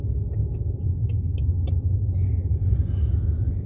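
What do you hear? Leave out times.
Steady low rumble of a car driving, its road and wind noise heard from inside the moving vehicle, with a few faint clicks.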